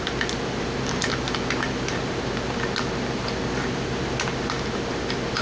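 Light metallic clicks and taps, a dozen or so at irregular spacing, from the parts of a Medeco padlock being handled and fitted back together.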